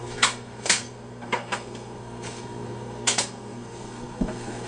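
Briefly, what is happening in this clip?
Small objects being set down and shifted on a tile floor by hand: about nine sharp, irregular clicks and clacks.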